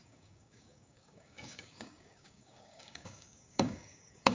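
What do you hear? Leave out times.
Machete blade chopping and whittling a thin wooden stick against a log: scattered sharp knocks.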